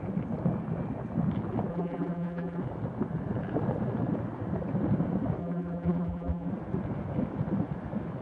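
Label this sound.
wind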